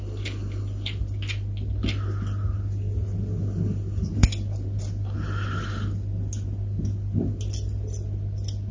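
Steel eyebolt being turned out of a neodymium fishing magnet and threaded back in by hand: light metallic clicks and scraping of the threads, with one sharp metal click about four seconds in, over a steady low hum.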